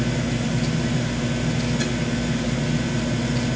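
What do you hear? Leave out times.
Gas glassworking burners running with a steady low hum and hiss.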